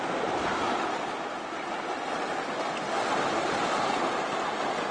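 Sea surf breaking and washing over a rocky shore: a steady rush of water with no break, easing slightly about two seconds in, with some wind on the microphone.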